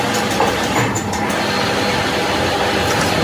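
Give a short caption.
Metal lathe running, turning a steel transmission shaft while the threading tool cuts on it: a steady mechanical noise.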